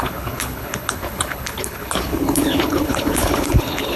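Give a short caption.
Rose-ringed parakeets pecking and husking seed on a concrete slab: a steady scatter of sharp, irregular beak clicks and taps.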